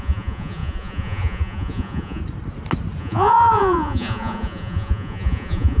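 A single sharp crack about halfway through, typical of a golf club striking a ball, followed at once by a short pitched call that rises and falls. Faint bird chirps run throughout.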